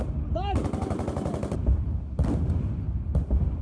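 Bursts of rapid automatic gunfire, many shots a second, in two long runs, recorded on a phone with a harsh, crackling sound. A short pitched sound rises and falls about half a second in.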